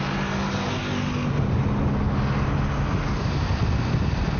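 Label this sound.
motorcycle engine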